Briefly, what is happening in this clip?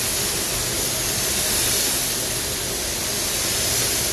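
Compressed-air paint spray gun hissing as it sprays paint onto a car's side panels.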